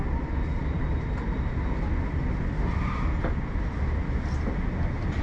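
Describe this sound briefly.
JR Hokkaido passenger train running on rails: a steady, unbroken rumble with a faint high hum.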